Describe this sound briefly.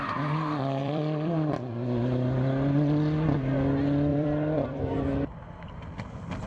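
Toyota rally cars' engines revving hard on a hill-climb run, the note climbing and dropping again and again as they change gear.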